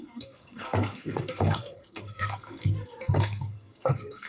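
A hand squishing and mixing marinated chicken pieces in an aluminium pot: a string of about ten irregular wet squelches with soft low thuds.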